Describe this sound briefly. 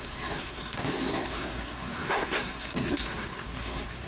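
Pasta, meatballs and vegetables in tomato sauce being tossed in a hot frying pan with two metal spoons: a steady low sizzle with scattered clinks and scrapes of the spoons against the pan.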